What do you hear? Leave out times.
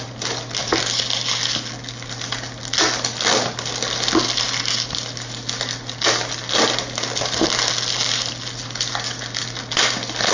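Topps Chrome trading cards and packs being handled: steady rustling and crinkling with frequent sharp clicks as cards are flipped and snapped against each other.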